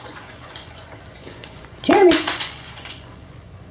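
A cat meows once about two seconds in: one short call that rises in pitch and then levels off.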